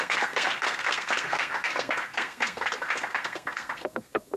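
A small audience applauding, a dense patter of hand claps that thins out and stops about four seconds in.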